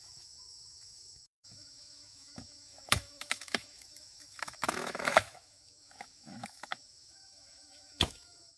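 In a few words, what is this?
crickets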